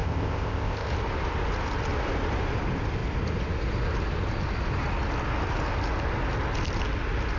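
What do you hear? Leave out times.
Road traffic on a city street heard from a moving bicycle: a steady rumble of wind and road vibration on the bike-mounted camera's microphone.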